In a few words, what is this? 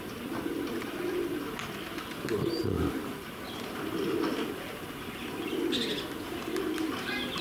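pigeon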